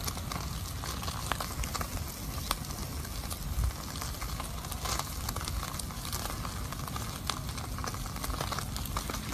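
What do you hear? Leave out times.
Small wood fire crackling, with scattered sharp pops over a steady hiss.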